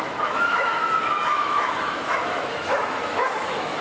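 Dogs barking and yipping over the steady din of a crowded show hall, with one long drawn-out whine near the start.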